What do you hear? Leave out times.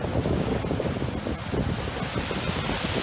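Sea waves breaking and surf washing up a beach, under strong wind buffeting the microphone.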